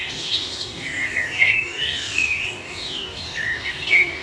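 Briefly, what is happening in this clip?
Songbirds singing, several overlapping chirps and short trills in quick bursts, over a steady faint background noise.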